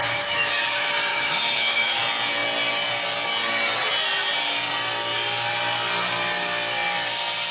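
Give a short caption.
Table saw ripping a board lengthwise: a steady, loud cutting noise over the whine of the spinning blade.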